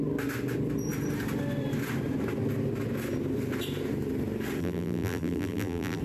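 An engine running steadily at a constant pitch, with scattered light metallic clicks and knocks from hand tools on a shock absorber in a spring compressor.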